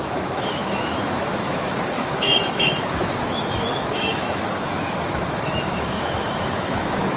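Floodwater rushing steadily along a waterlogged street, a constant hiss of flowing water, with a few short high-pitched tones over it, the loudest about two and a half seconds in.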